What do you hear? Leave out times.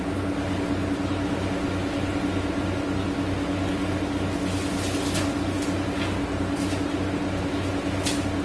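Pressure-washer jet spraying water across a car's front end with a loud steady hiss.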